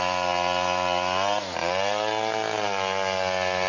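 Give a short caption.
Two-stroke Stihl chainsaw running near full throttle as it saws lengthwise through a mahogany log.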